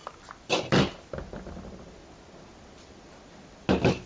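Plastic Power Wheels gearbox case and parts being handled and set down on a table: one sharp knock about a second in, then a quick cluster of three or four knocks near the end.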